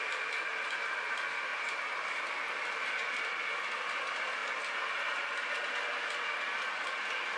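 Lionel Vision Line O-gauge model of Santa Fe steam locomotive 3000 and its cars running on the track: a steady mechanical running noise, with light clicks about once or twice a second.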